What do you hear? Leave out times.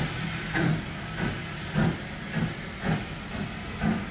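Steam locomotive getting under way.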